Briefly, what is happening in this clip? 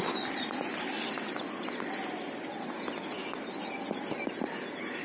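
Outdoor ambience of steady high insect buzzing and faint repeated chirping.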